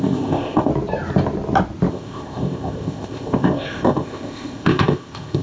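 A small bouncy ball rolling and rattling along a paper-straw track, ticking and knocking against the straws as it takes the turns. The loudest knocks come about five seconds in, as it drops into a container at the end of the run.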